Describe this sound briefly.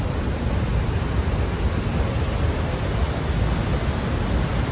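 Niagara Falls roaring at close range: a loud, steady rush of heavy falling water, deep and unbroken.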